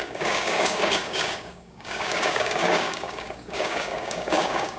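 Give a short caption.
A utensil scraping half-frozen banana and strawberry nieve loose from the walls of the ice-cream container: a steady run of rough scraping strokes, pausing briefly a few times.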